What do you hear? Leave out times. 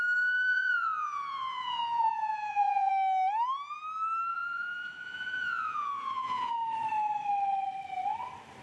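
Emergency vehicle siren on a slow wail.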